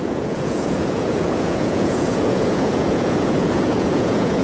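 River water pouring over a low-head dam and churning through the whitewater just below it: a loud, steady rush.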